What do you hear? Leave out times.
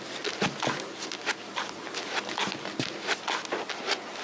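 Foley of a barber lathering a man's face with a shaving brush: irregular soft taps, clicks and scuffs.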